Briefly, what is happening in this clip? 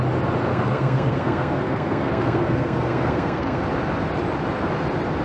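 Steady din of heavy construction machinery: diesel engines of piling rigs, a crawler crane and trucks running together.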